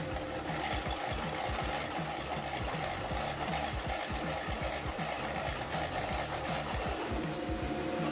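Vertical milling machine feeding a hole saw into Schedule 40 stainless steel pipe to cope the tube end: a steady machine hum with a fast, even rattle as the saw teeth cut.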